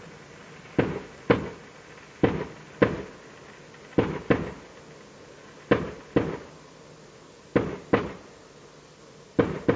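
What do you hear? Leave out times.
Loud fireworks going off in a long barrage.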